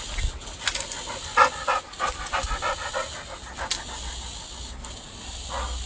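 Dog panting in quick, even breaths.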